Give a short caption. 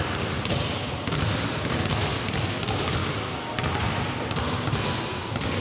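A basketball being dribbled on a hardwood gym floor.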